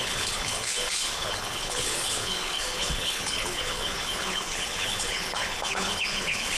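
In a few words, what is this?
forest ambience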